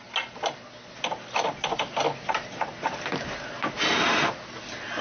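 Soft lint brush scratching and ticking in quick small strokes against the plastic and metal of a Bernina Activa 240 sewing machine's bobbin and hook race area, brushing out lint. About three and a half seconds in come two short breathy puffs of air.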